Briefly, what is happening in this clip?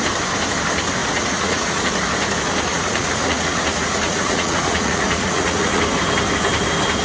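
Buhrs ITM BB700 envelope inserter running.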